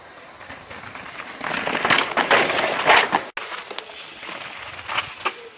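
Tyres of a 2018 Trek Slash mountain bike crunching and rattling over a loose, rocky dirt trail as the rider passes close by. The noise builds from about two seconds in, is loudest near three seconds, and drops away abruptly; fainter scattered crackles of tyres on gravel follow.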